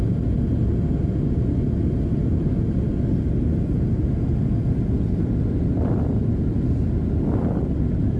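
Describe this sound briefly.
Steady low roar inside the cabin of a Boeing 787-8 in flight, from its two GEnx-1B turbofans and the airflow, heard from a window seat over the wing.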